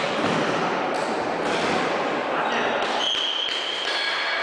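Echoing game noise of an indoor floorball match: players' voices mixed with the scuffle of plastic sticks and feet on the court, with a short high steady tone about three seconds in.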